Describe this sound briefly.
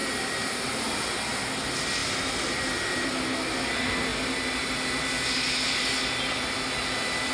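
Steady machine-shop noise from CNC lathes running: an even, loud hiss and hum with a faint steady tone underneath, swelling briefly with higher hiss a few times.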